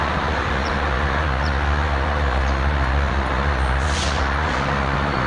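Metrolink commuter train's diesel locomotive running, a steady low rumble with a faint hum, which drops away abruptly near the end.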